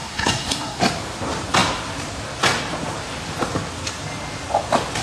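Meat cleaver chopping through a whole fish onto a cutting board: a string of sharp, irregular chops, the two loudest near the middle.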